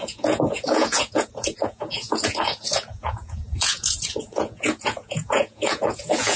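Close-miked chewing of a handful of curry-soaked rice and prawn, with wet smacking clicks and squelches coming several times a second.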